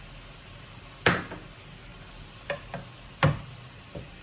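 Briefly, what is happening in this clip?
Sharp, irregular knocks and clacks of a plastic spatula and a frying pan on a gas hob, about a dozen strikes, over a low steady hum.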